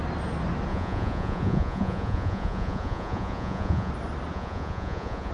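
Steady hum of city traffic, with a few short low thumps about one and a half and three and a half seconds in.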